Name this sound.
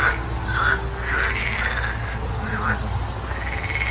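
frog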